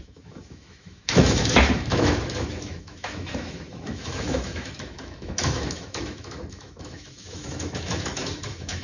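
Electrical cables being handled and pulled around a breaker panel: irregular rustling, scraping and small clicks of wire rubbing against wire and the panel, starting suddenly about a second in.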